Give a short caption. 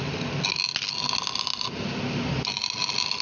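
Arc (stick) welding on a steel Suzuki Jeep steering box part.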